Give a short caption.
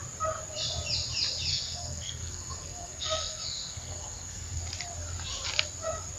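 Scattered bird chirps over a steady high-pitched hiss. Under them is faint gritty rustling.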